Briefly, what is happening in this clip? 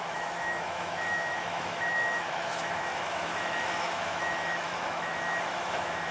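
Diesel engines of heavy earthmoving machines running steadily.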